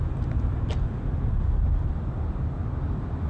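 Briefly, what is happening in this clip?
Steady low rumble of outdoor vehicle noise.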